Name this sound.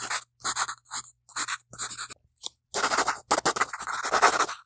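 pencil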